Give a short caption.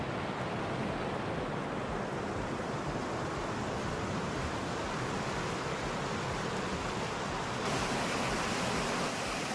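Fast-flowing river water rushing, a steady loud noise.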